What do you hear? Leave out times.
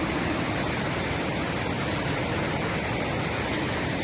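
Steady roar of Stamp River Falls' rushing white water in high winter flow.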